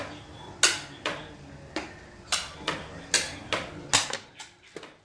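Xiangqi pieces clacking: about ten sharp, hard clicks at irregular half-second spacing, stopping near the end.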